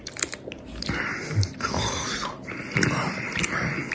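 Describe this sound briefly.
A person chewing soft Mott's fruit gummies, with irregular mouth sounds and scattered sharp clicks throughout.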